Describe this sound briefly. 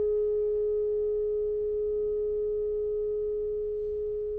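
Chamber quintet of flute, clarinet, violin, cello and piano holding a closing chord that fades slowly.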